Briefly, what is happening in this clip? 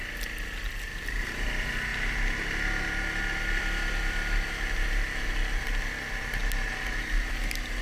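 Yamaha Grizzly ATV on tracks.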